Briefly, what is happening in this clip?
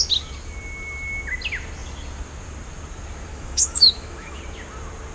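Japanese tit calling.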